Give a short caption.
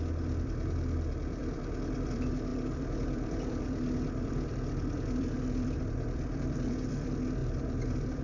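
Tractor engine running steadily, driving a PTO-powered post hole auger that bores into the soil.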